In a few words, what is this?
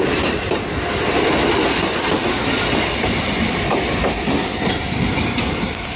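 train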